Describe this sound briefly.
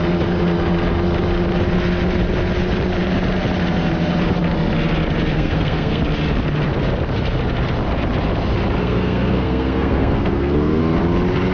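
Yamaha Bravo snowmobile's two-stroke engine running at a steady cruising pitch.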